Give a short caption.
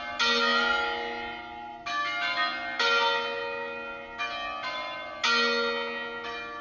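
Swinging bronze church bells of a five-bell tower tuned in B-flat, the clappers striking as each bell swings and every stroke leaving a long ringing tone. The ringing starts suddenly with a quick run of strokes.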